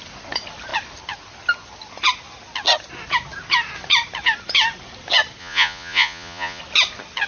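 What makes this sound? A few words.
coot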